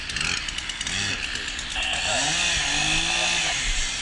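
A firefighter's gas-powered ventilation chainsaw starting up and running, revved up and down a couple of times.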